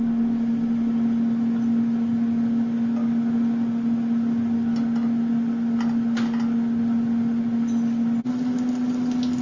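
Butter melting and frying in hot oil in a nonstick frying pan over a gas burner, with a faint sizzle that turns more crackly in the last few seconds, over a steady low hum. A couple of light taps from the spatula come around the middle.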